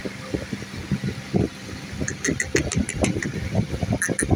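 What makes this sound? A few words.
parakeet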